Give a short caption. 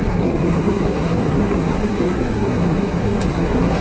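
Off-road vehicle's engine idling while stopped, a steady low rumble.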